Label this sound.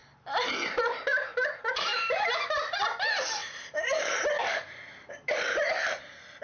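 cough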